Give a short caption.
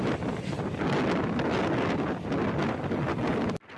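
Running noise of a passenger train heard from an open coach doorway: steady rumble, wheel-on-rail clatter and wind on the microphone.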